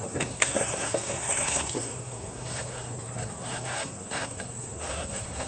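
A thrown fishing magnet hitting the lake with a splash about half a second in, followed by scattered small knocks as the rope is worked from the dock.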